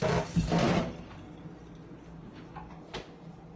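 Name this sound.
running water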